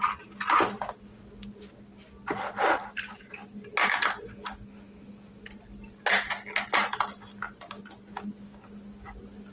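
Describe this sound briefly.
Large hollow plastic building bricks clicking and clacking as they are pressed together and set down on a hard surface, with short scraping rubs, in irregular bursts separated by brief pauses.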